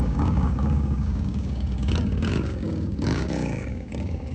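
Motorcycle engines running loudly, one of them revving up and dropping back down a little past the middle.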